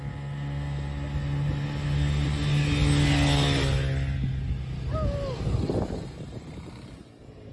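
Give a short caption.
A motor vehicle passing by.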